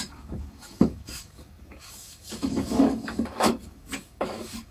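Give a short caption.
Clamps and wooden boards being handled while a glued-up pine panel is clamped flat: scattered clicks, knocks and rubbing of wood and metal clamps.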